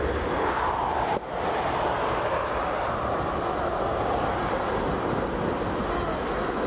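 Boeing 747-400's four jet engines at high thrust, a steady roar as the quadjet rolls down the runway on its take-off run, heard from behind. There is one brief click about one and a half seconds in.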